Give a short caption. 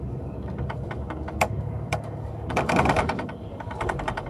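Cabin of a moving vehicle: a steady engine and road hum under many small rattles and ticks from the interior.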